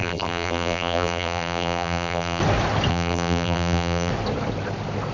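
Water splashing and trickling along the metal hull of a jon boat under way and turning, many small splashes over a steady wash, with a low steady hum underneath.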